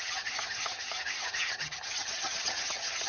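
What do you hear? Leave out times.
150-grit sandpaper rubbed back and forth by hand over a 3D-printed ABS part, smoothing its slurry-coated surface.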